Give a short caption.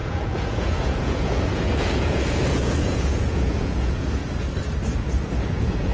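Freight cars of a mixed freight train rolling past close by.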